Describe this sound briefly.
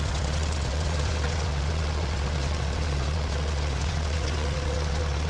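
Ford 3600 tractor's three-cylinder engine running steadily under load, driving a bush hog rotary cutter through heavy overgrown grass.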